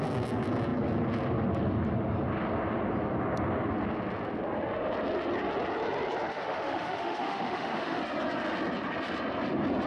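F-16 fighter jet's engine, loud and steady, with a slow sweeping phasing in its tone as the jet manoeuvres overhead.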